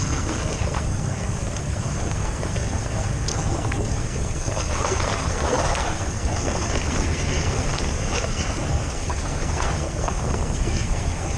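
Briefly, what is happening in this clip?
Steady outdoor noise of a calm sea at the shore and light wind on the microphone, with faint scattered ticks from handling a fishing lure and line.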